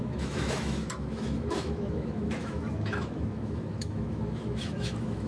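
Metal spatula scraping and clinking against a flat griddle under a dosa, a few sharp clinks with the loudest about one and a half seconds in, over a steady background noise.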